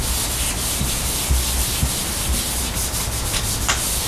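A handheld whiteboard eraser rubbing across a whiteboard, wiping off dry-erase marker writing with a steady, soft scrubbing sound. A short, sharper sound comes just before the end.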